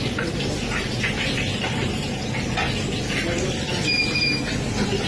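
Restaurant kitchen background: a steady rushing noise like running water or a burner, with a couple of light knocks as fried rice is served onto a ceramic platter, and a short high beep about three and a half seconds in.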